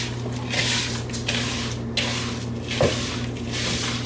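Hands squeezing and kneading raw ground chicken meatball mixture (egg, breadcrumbs and cheese worked in) in a plastic bowl: a run of soft, wet squishes, one with each squeeze, over a steady low hum. A light knock about three seconds in.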